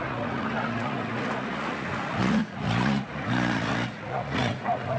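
Small tractor engine running steadily. From about two seconds in it is revved up and down several times while the tractor labours through deep mud.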